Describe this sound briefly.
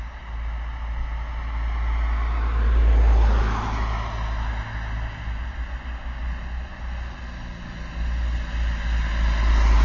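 Dense road traffic: a constant low rumble of engines and tyres with vehicles passing one after another.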